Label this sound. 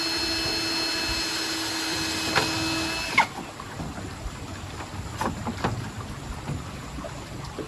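motor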